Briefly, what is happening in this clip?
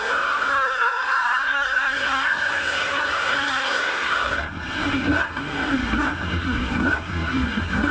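High-performance car engine at full throttle. The note first drops away.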